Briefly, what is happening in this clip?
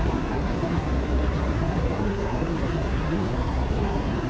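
Steady low rumble with a faint hiss over it, unchanging throughout.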